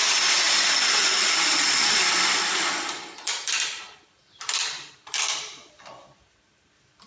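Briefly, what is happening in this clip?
KRAIS PanelMill-PF portable tube milling machine running steadily with a high whine as its three-insert carbide head cuts Inconel cladding off a 2.5-inch tube.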